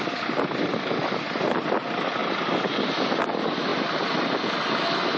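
Large crawler excavator running while it loads sand into a steel tipper truck body, with wind buffeting the microphone throughout.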